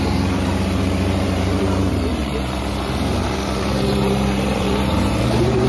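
Diesel engines of a Sonalika DI 35 and a Mahindra 475 DI tractor running hard under load, pulling against each other in a chained tug-of-war. The engine pitch sags about two seconds in, then rises and gets louder from about four and a half seconds in.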